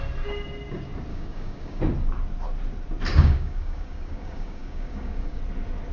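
Passenger train's sliding doors closing: a sharp click at the start, then two heavy thuds about two and three and a half seconds in, over the low hum of the stopped carriage.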